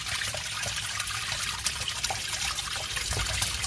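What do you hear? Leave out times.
Turtle-tank filter outlet jetting into the water: a steady trickling splash.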